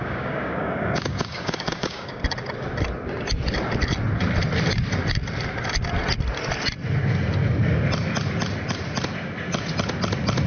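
Airsoft gunfire in a close-quarters game: scattered sharp cracks and quick clicks of shots and BB hits, coming in three clusters, about half a second in, in the middle and near the end, over a steady low rumble.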